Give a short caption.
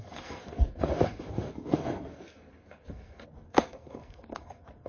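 Close handling sounds: crinkling and rustling with scattered taps and knocks, a few sharper knocks standing out among them.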